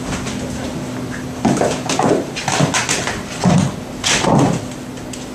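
Kittens scuffling during rough play: a run of quick scrabbling taps and scrapes starting about a second in, then three louder thumps.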